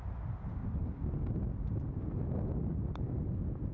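Wind buffeting the microphone, a steady low rumble, with one sharp click about three seconds in as a putter strikes the golf ball on a short tap-in putt.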